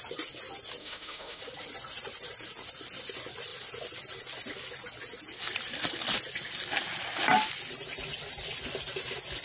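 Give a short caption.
Insects chirping.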